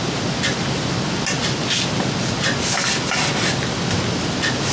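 Paper and card being handled: scattered light taps and clicks, the sharpest about one and a half seconds in, with a brief rustle about three seconds in.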